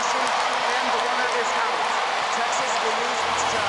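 Ballpark crowd cheering, a loud, steady wash of many voices.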